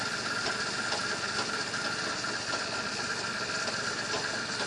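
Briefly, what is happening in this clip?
Powered kite-line winch running steadily: a continuous mechanical whir of motor and gearing with a steady high tone, starting abruptly just after the opening.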